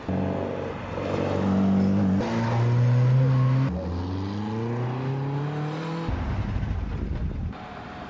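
Classic car engine accelerating hard through the gears: the engine note climbs, drops at an upshift and climbs again twice. Near the end it switches abruptly to a steady rushing noise.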